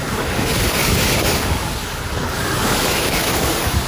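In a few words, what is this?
bow wave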